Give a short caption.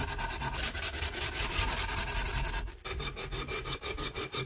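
Sanding: rapid rubbing strokes of abrasive on the workpiece, in several stretches with short pauses between them.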